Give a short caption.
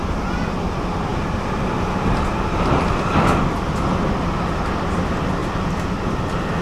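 Stockholm metro train running between stations, heard from inside the carriage: a steady rumble of wheels on rail.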